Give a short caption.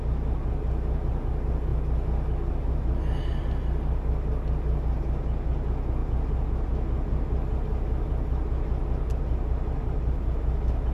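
An engine idling steadily, a low, even drone with no change in speed.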